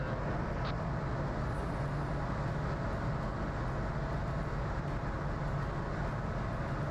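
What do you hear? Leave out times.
Ship's engine and machinery running with a steady, loud rumble and a constant low hum.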